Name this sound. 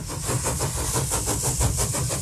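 steam engine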